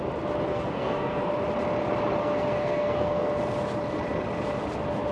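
City street traffic: a steady rush of vehicle noise with a steady whine running through it.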